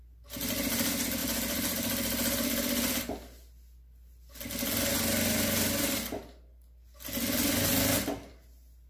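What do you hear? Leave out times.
Electric sewing machine stitching a seam through cotton patchwork fabric in four runs.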